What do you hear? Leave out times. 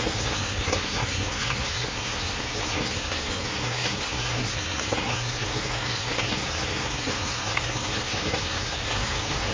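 Steady sound of falling or running water: a continuous, even hiss dotted with small scattered drip-like ticks.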